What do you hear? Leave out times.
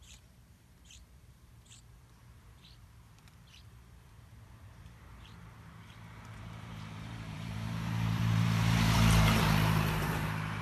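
A motor vehicle passing by.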